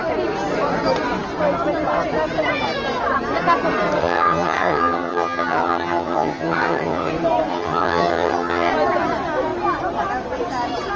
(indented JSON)
{
  "title": "lisbon goethe institut - children party",
  "date": "2010-07-02 18:00:00",
  "description": "party with many children in the garden of goethe institute.",
  "latitude": "38.72",
  "longitude": "-9.14",
  "altitude": "69",
  "timezone": "Europe/Lisbon"
}